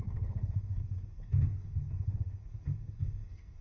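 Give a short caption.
A few sharp, ringing clinks of glass or crockery.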